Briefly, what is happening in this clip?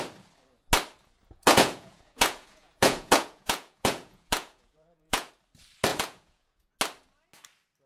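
Gunfire: about twenty single shots at uneven intervals, some in quick pairs, each with a short trailing echo.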